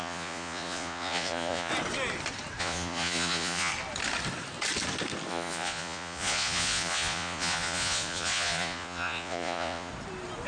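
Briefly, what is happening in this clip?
Inline roller hockey play: skate wheels rolling on the rink surface, with repeated sharp clacks and knocks of sticks, puck and boards scattered throughout.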